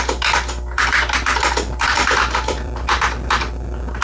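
Typing on an Apple IIgs computer keyboard: runs of quick clicking keystrokes in bursts with short pauses between them, over a steady low hum.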